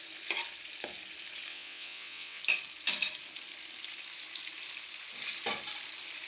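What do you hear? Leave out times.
Beef liver and onions frying in oil in a pan over low heat: a steady sizzle.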